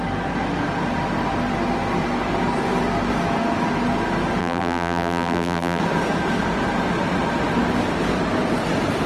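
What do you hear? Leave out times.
A Tangara double-deck electric train pulling out of an underground platform.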